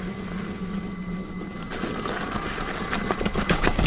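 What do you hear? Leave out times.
Electric unicycle (a Commander) running up a gravel trail, its motor giving a steady low hum and its tyre crunching over loose stones.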